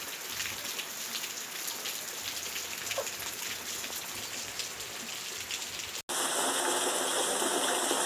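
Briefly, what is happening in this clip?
Heavy rain falling steadily.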